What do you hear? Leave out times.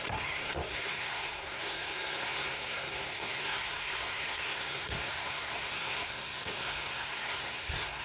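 Pork belly and kimchi sizzling in a nonstick wok as they are stir-fried, with a wooden spatula knocking and scraping against the pan.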